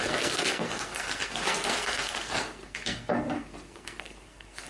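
Plastic courier bag being torn open and pulled apart by hand: dense crinkling and crackling of the plastic, thinning out after about three seconds.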